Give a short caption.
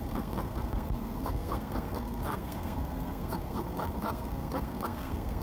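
Steel-nibbed dip pen scratching on paper in short hatching strokes, faint.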